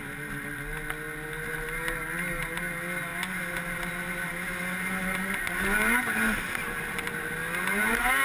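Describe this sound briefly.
Ski-Doo snowmobile's two-stroke engine, heard from on the sled, revving up and down over and over as it rides through drifts.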